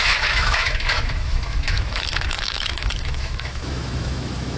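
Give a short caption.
Snail shells clacking and clattering against each other and the board as they are handled and rinsed by hand.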